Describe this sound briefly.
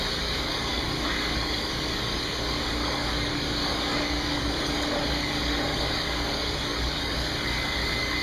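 E/One one-horsepower grinder pump running submerged in a water tank, a steady whir, its grinder working on a cotton T-shirt.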